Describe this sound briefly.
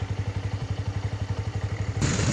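A small engine idling steadily, with a fast even pulse.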